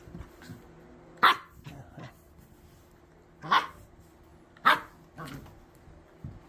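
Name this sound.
dog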